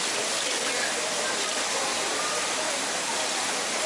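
Steady rush of running water, with faint voices in the background.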